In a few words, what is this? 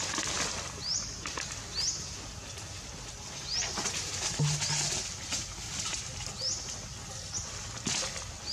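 bird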